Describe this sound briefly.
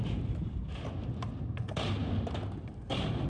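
Skateboards rolling on concrete with a steady rumble, broken by about eight sharp clacks and thuds as boards pop, land and strike the ramps. Voices can be heard in the background.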